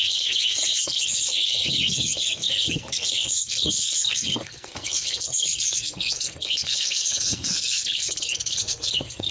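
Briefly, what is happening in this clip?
A flock of budgerigars chattering and warbling nonstop, a dense mass of overlapping chirps that dips briefly a few times.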